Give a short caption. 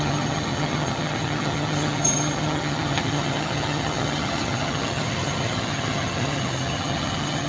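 Hino FM 260 TI truck's six-cylinder turbo diesel engine idling steadily while the loader crane is worked.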